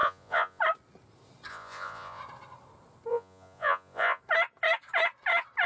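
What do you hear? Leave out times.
Turkey yelping.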